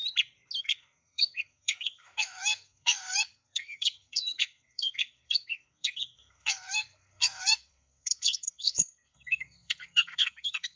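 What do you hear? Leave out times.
Long-tailed shrike singing a fast, varied stream of chirps and trills packed with mimicked calls.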